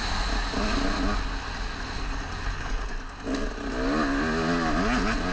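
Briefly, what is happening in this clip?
KTM dirt bike engine revving up and down under a working throttle while riding off-road, its pitch wavering rapidly, over a steady low rumble. A few sharp knocks break in.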